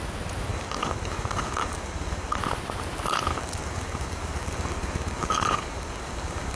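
Handling noise from a handheld camera carried by a running person: a few faint, irregular crackles and clicks over a low hiss, the sharpest about a third of the way in and another shortly before the end.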